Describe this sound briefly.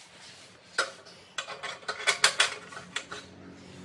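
Stainless-steel pan supports and brass burner caps clinking and knocking as they are set onto a glass-top gas stove's burners.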